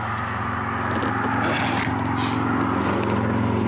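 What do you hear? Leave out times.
A steady engine hum that slowly grows louder.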